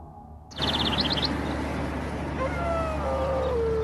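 Outdoor ambience cuts in suddenly under a second in. It carries a quick run of high bird chirps, then, from about two and a half seconds, a long drawn-out animal wail that slides down a little in pitch and then holds steady.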